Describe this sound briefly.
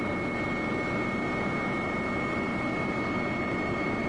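Helicopter cabin noise in cruise flight: the engines and rotor running as a loud, steady drone with a steady high whine on top.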